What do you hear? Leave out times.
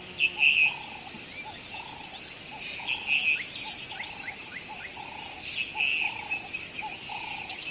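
Bush ambience: birds calling and chirping in scattered bursts.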